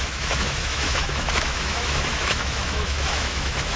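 Wind buffeting the microphone on a moving boat, over the low, steady drone of the boat's motor and water rushing and splashing along the hull.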